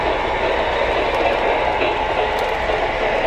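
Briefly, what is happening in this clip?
O gauge model freight train running on three-rail track: a steady rolling rattle of wheels and cars on the rails, with scattered small ticks.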